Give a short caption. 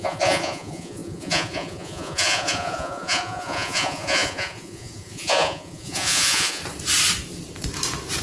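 Small metal clinks, taps and scrapes as the gas nozzles and fittings of a water heater's burner are unscrewed and handled.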